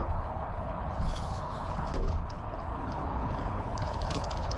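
Rustling and light clicks as the mesh screen door and door frame of an Aliner A-frame camper are handled from inside, with one sharp knock about one and a half seconds in.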